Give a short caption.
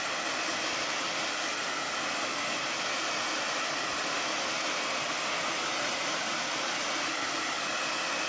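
Handheld hair dryer blowing steadily at a constant level, drying wet acrylic ink on a paper page.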